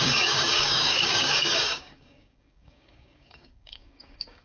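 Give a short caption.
Drill-driven, spring-loaded stone cylinder hone spinning in a compressor cylinder bore lubricated with WD-40.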